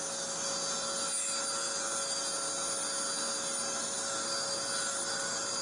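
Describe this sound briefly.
Festool CSC SYS 50 cordless table saw running steadily, its blade tilted to 45° making a bevel cut through plywood.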